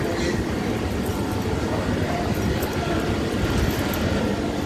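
Steady low rumble of outdoor background noise, dense in the low end, with no clear single event standing out.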